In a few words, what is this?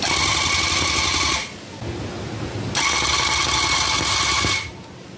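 tufting gun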